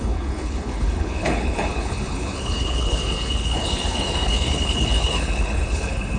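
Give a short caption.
Alstom R160B subway train pulling into the station: a low rumble from the cars.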